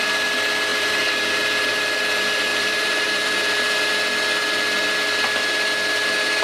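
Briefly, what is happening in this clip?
Deckel G1L pantograph engraving machine's spindle driving a small end mill along the edge of a wooden template board.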